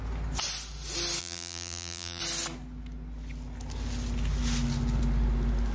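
Karcher K3.91 electric pressure washer spraying concrete. A short burst comes just before half a second in, then a loud hissing spray with the pump motor's steady whine under it for about a second and a half. After that it drops to a quieter, steady low hum.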